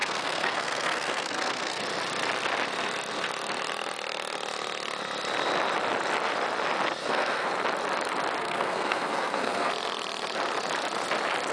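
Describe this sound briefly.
A small engine running while riding over a rough dirt track, with scattered knocks and rattles from the bumps.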